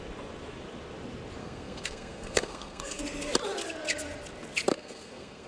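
Tennis ball being hit in a rally on a hard court: a handful of sharp pops of ball on racket strings and court, starting about one and a half seconds in, over the steady hush of a stadium crowd.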